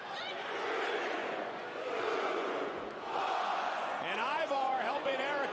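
Arena crowd cheering, swelling in waves, with individual shouting voices rising out of it in the last second or two.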